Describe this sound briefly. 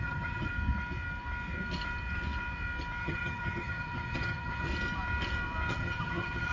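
Railway carriages of a heritage train rolling past close by with loud wheel and running noise.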